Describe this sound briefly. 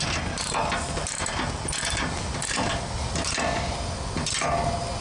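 Ratchet socket wrench clicking in quick runs of strokes as it tightens an anti-wobble hitch bolt into the receiver.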